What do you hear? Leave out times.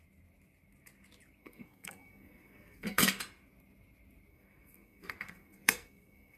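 Eggs being cracked one after another into a bowl of flour.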